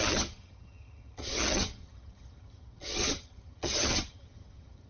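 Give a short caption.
Broom sweeping a wooden porch.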